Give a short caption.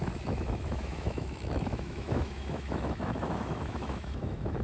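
Long-tail boat's engine running at speed, with water splashing against the wooden hull and wind buffeting the microphone.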